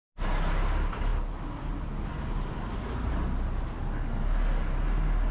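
Silence for about half a second, then street traffic noise starts suddenly: passing vehicles with a steady low engine rumble.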